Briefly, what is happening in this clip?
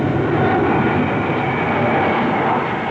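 The four rear-mounted Rolls-Royce Conway jet engines of a Vickers VC10 airliner in a flypast.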